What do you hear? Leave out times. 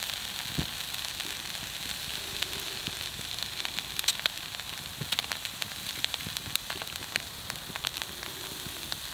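Wood campfire crackling with scattered sharp pops, over a steady sizzle of food frying in a pan on the fire.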